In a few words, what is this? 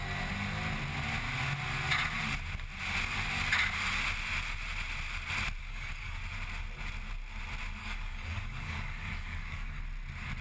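car engine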